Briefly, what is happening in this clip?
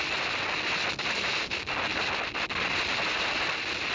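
Loud, steady wind rush buffeting the microphone of a bicycle-mounted camera on a fast downhill road ride.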